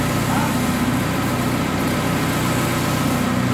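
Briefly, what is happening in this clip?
Iseki 3510 tractor's diesel engine running steadily while the tractor moves slowly.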